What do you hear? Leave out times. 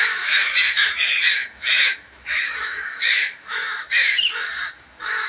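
Crows cawing over and over in alarm, mobbing an owl that has caught one of their flock.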